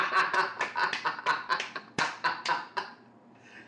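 A man laughing hard, a rapid run of laughs about five a second that tails off about three seconds in, with one sharp click partway through.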